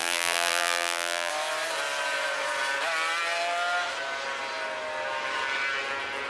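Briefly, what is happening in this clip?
Drag racing motorcycle engines revving and running down the strip, more than one engine at a time, their pitch climbing and dropping again and again.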